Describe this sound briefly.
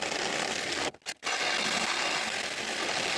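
Cordless Milwaukee Fuel reciprocating saw with a Diablo carbide blade cutting through a steel bumper tube, a steady buzzing cut.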